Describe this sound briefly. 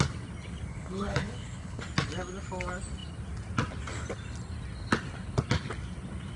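A basketball bouncing on an outdoor concrete court as a player dribbles.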